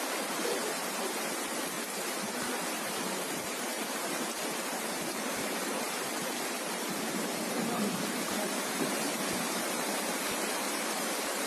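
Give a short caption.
Rain falling steadily, an even hiss with no distinct drops standing out.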